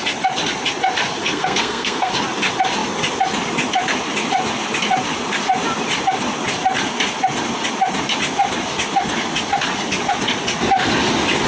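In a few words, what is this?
pump discharge water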